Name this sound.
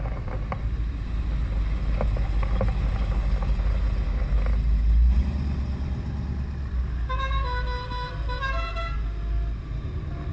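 car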